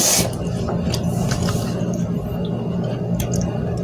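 A man's short, sharp hissing breath about a quarter second in, then a fainter breath, as he reacts to the burn of super-spicy instant noodles. A steady low hum runs underneath.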